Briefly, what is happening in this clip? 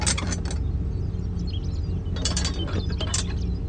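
Small electric motor of a homemade mini tractor humming steadily while its plastic spiked cage wheels are handled and pulled off. Four short bursts of clicking and rattling are heard over the hum.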